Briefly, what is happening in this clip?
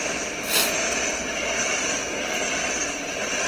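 Covered hopper cars of a freight train rolling past close by: a steady rumble and rush of steel wheels on rail.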